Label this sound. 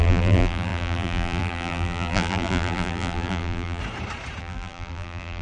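tractor engine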